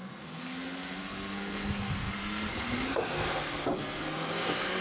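Audi Q7 SUV's engine revving under load as it is driven out of soft beach sand: the engine note climbs slowly in pitch and gets louder, then drops about three seconds in. Two short sharp sounds come about three and four seconds in.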